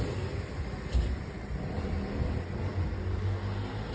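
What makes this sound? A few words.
car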